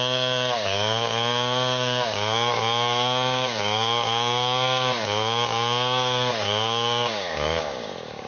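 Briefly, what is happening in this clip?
Powered saw machine cutting timber.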